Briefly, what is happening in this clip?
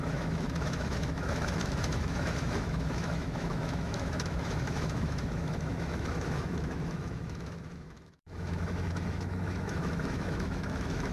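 Car driving on a dirt road, heard from inside the cabin: the engine hums steadily under the road rumble.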